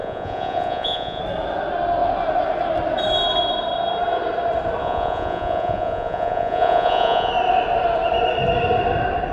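Wrestling arena sound: indistinct voices calling out, with dull thumps as two freestyle wrestlers hand-fight and tie up on the mat. A few brief thin high tones cut through.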